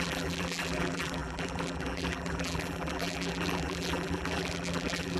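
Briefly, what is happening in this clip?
Empty coke hopper cars rolling past, their steel wheels clattering steadily over the rail diamond crossings in a continuous clickety-clack.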